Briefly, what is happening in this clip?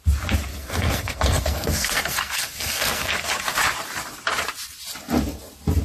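Glossy magazine pages rustling and crinkling as they are handled and turned by hand, a string of irregular small rustles and clicks.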